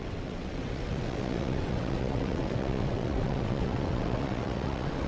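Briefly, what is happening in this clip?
Ocean surf breaking over rocks and washing up the beach.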